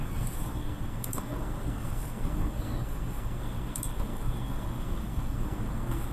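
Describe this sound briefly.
A few sharp computer mouse clicks over a steady low hum.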